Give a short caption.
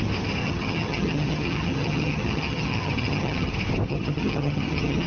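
Steady running noise of a passenger train coach in motion.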